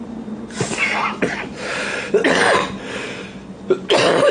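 Short raspy, cough-like bursts from a person: one about a second in, another a little past two seconds, and the loudest just after four seconds.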